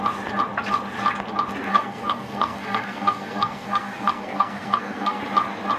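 Steady rhythmic ticking, about three ticks a second, over a low steady hum.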